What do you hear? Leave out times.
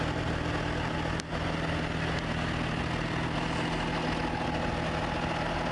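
Military 6x6 cargo truck engines idling, a steady low hum, with a few short knocks.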